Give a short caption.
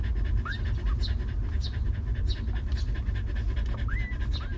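Newborn puppies nursing against their mother.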